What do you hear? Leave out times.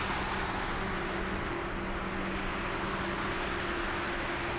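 Boeing 787-8's GE GEnx turbofan engines running at low taxi thrust.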